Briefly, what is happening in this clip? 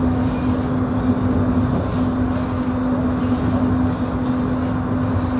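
An MTR Tung Chung line A-train (Adtranz-CAF electric multiple unit) running at a steady speed: a continuous rumble of the train on the track, with a steady low hum that holds one pitch, a sign that the train is cruising rather than speeding up or braking.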